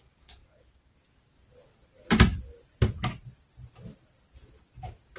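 Handling noises from a model diesel locomotive being turned over in the hands and set onto the layout track: scattered clicks and knocks, the loudest a single thump about two seconds in.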